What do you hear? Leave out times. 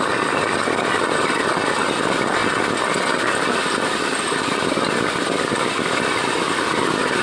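Heavy rain pouring steadily, with muddy rainwater rushing along the ground in a runoff stream.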